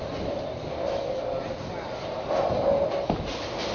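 Bowling alley din: bowling balls rolling down the lanes in a steady rumble under background chatter. A single sharp thud comes a little over three seconds in, as a bowling ball is released onto the lane.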